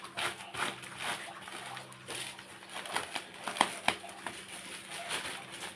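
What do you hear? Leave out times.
Thin plastic bags rustling and crinkling in irregular short crackles as they are handled and packed.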